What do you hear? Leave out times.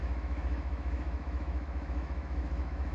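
Diesel locomotives of a departing freight train, a GE ES44 with its V12 GEVO engine in the lead and an F59PH behind it, running under load as they pull slowly past, a deep steady rumble that grows gradually louder.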